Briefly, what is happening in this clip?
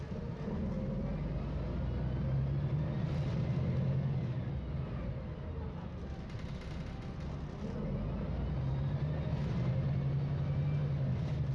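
Volvo 7700A articulated city bus heard from inside while riding. Its Volvo D7C six-cylinder diesel runs steadily under a whining Voith automatic gearbox.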